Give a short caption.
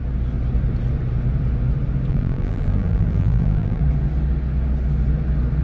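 A vehicle engine idling with a steady low rumble, with road traffic behind it.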